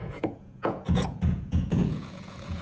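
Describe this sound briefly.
A steel chisel paring hardwood in separate scraping strokes, with a pause between groups of strokes.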